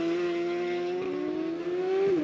Jacksons Ln, Scarborough, UK - Gold Cup 2020 ...
Gold Cup 2020 ... classic superbikes practice ... Memorial Out ... dpa s bag Mixpre3